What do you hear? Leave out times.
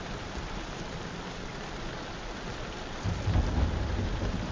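Steady rain falling.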